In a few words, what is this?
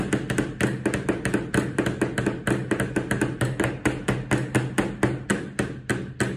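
tapping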